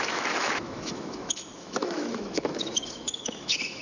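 Arena crowd applauding, dying away about a second in, then a few sharp tennis ball knocks and brief high shoe squeaks on the hard court.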